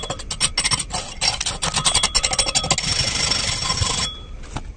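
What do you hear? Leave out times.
Metal blade chipping and scraping slag off stick-weld beads on a steel plate.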